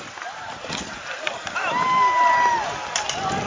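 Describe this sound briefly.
Referee's whistle.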